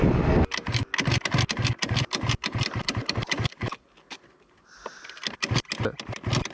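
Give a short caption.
Moped engine running under way.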